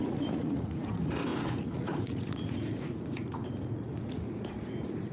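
Wood fire burning in an outdoor grill firebox, with a few faint scattered crackles and pops over a quiet steady background.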